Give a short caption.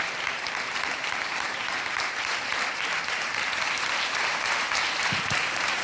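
Audience applauding.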